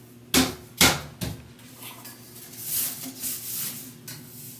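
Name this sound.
curtain rod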